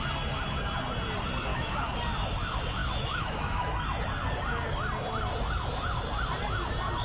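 Sirens yelping, their pitch rising and falling fast, about three times a second, over a constant low din of traffic, with steady higher tones coming and going.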